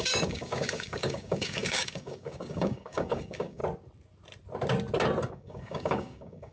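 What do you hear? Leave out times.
Irregular metallic clanks and knocks of hand tools and metal parts being handled while a truck's flat tire is taken off.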